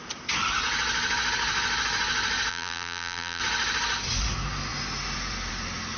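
A click, then the starter cranking a 2015 Ford F-250's 6.7 Power Stroke V8 turbodiesel for about four seconds. It catches with a loud burst and settles into a steady idle. This is the first start after a new CP4 high-pressure fuel pump and injectors were fitted and the fuel system primed.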